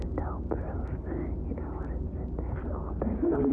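A man whispering close to the microphone, with a few light clicks.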